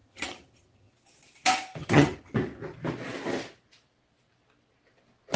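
Hard plastic knocks and clatter as a wall clock's plastic frame ring is pressed back over the face and the clock is handled on a tabletop, loudest about one and a half seconds in, with one more sharp knock near the end as the clock is laid face down.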